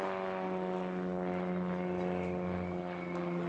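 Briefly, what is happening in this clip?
Super Decathlon's four-cylinder Lycoming engine and propeller droning as the aerobatic plane passes overhead.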